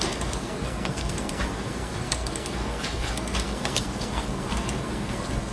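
Irregular clicks of a computer keyboard and mouse, over a steady low hum.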